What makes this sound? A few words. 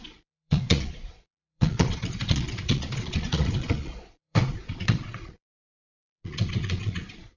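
keyboard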